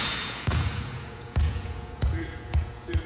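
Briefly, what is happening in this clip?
Volleyball hits and bounces on a hardwood gym floor, echoing: a few sharp impacts.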